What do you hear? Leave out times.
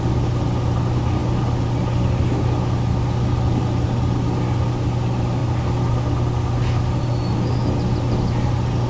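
A steady low machine hum with faint higher steady tones, unchanging throughout.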